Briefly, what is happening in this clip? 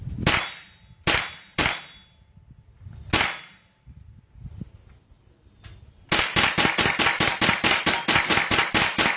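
Rifle gunfire.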